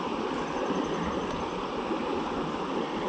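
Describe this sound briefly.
Small creek's water running steadily, an even rushing.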